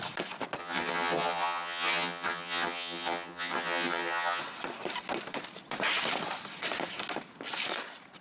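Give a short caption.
Hockey pucks being shot with composite sticks: a long run of sharp, irregular clacks as blades strike pucks off a shooting pad and pucks clatter on the asphalt and hit the net.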